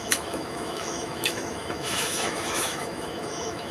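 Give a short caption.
Eating by hand: rice and fried fish chewed with wet mouth clicks and lip smacks, and brief rustles as fingers mix rice on a banana leaf. The clicks are scattered and irregular.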